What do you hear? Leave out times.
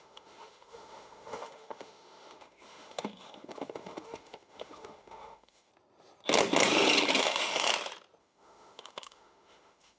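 Cordless impact wrench hammering the lug nuts loose on an ATV wheel.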